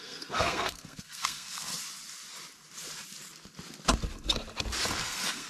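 Tent fabric rustling and being handled in short irregular bouts, with a louder knock nearly four seconds in.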